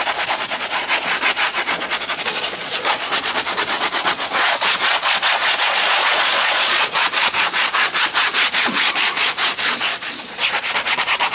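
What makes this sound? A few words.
scrubbing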